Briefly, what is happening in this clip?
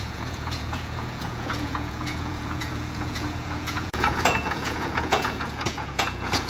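Small Komatsu crawler bulldozer's diesel engine running steadily.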